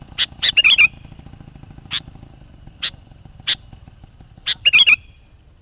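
Sooty-headed bulbul calling: sharp single notes about once a second, with two short bubbling phrases, one about a second in and one about five seconds in.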